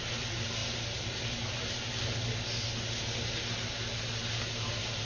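Sliced vegetables and pork sizzling in a nonstick frying pan, stirred and tossed with a wooden spatula: a steady frying hiss over a low hum.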